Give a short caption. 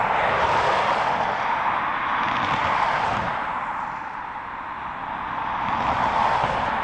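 Jet engines of a taxiing Boeing 777-300 running at low taxi power: a steady rushing noise that swells and eases a few times.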